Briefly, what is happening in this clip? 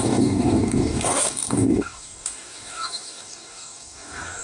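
Handling noise from a canvas backpack being opened, rustling with sharp knocks.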